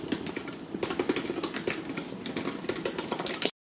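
A pen scratching and tapping on paper in quick, irregular short strokes as boxes on a printed checklist are marked off. The sound cuts off abruptly just before the end.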